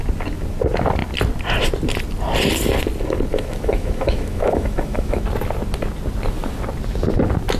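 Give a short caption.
Close-miked eating sounds: biting and chewing mouthfuls of soft cream cake, in irregular wet, crackly bursts.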